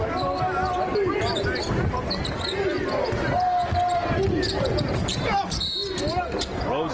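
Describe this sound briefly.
Court sound of a college basketball game in a large arena: the ball bouncing on the hardwood, sneaker squeaks and players' and crowd voices.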